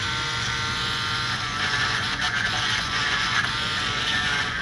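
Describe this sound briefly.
Electric podiatry nail drill grinding down a thick fungal toenail with a rotary burr: a continuous high whine whose pitch wavers as the burr presses on the nail.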